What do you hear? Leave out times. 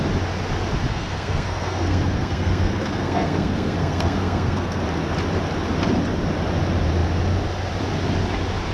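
Steady rush of water pouring through a dam spillway, with wind buffeting the microphone in low rumbles that swell and ease.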